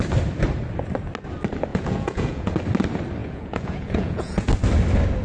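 Aerial fireworks bursting overhead: a dense, irregular run of sharp cracks and bangs, with a louder deep boom and rumble about four and a half seconds in.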